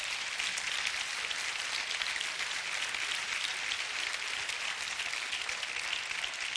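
Studio audience applauding steadily after a punchline, the clapping cut off abruptly near the end.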